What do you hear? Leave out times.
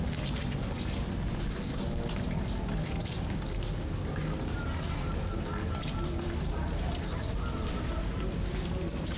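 Rural outdoor ambience after rain: insects chirring in a steady high drone, with scattered light taps and clicks over a low rumble.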